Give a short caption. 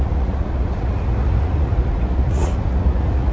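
Steady low rumble and hiss of a car's cabin.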